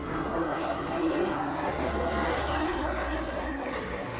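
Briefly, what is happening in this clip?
Winged sprint car's V8 engine at speed, lapping a paved oval: its note rises and falls in long swells as it runs the straights and corners. The car stays loud throughout.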